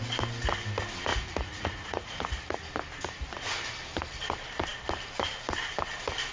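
Quick, even footstep taps, about four a second, with a faint steady hum beneath.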